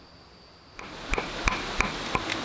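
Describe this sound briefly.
Steady forest hiss with a faint, high, steady insect drone.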